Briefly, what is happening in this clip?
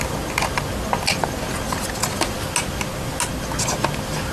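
AA batteries being fitted into the plastic battery compartment of a Playmobil toy bed and the plastic parts handled: irregular sharp clicks and taps, with a denser run of clicks later on.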